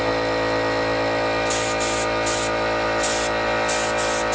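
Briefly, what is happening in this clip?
A gravity-feed paint spray gun hisses in short bursts as its trigger is pulled, spraying paint onto a speaker box. A steady low hum runs underneath.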